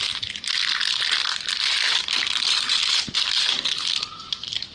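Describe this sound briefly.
Thin clear plastic wrapping crinkling and tearing as a soda-maker bottle cap is unwrapped from it by hand.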